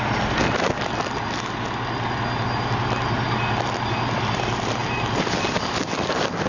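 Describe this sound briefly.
Engine-driven fire equipment running steadily, a low hum over a continuous rushing noise.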